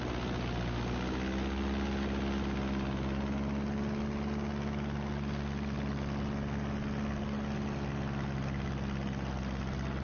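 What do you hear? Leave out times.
Airboat's Continental O-200 aircraft engine and propeller running at speed.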